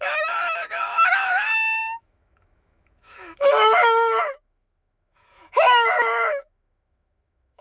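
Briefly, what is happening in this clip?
A man letting out a string of wordless, drawn-out groaning and wailing cries.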